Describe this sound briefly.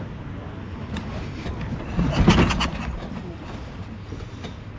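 1937 Matchless Model X's big side-valve V-twin running steadily.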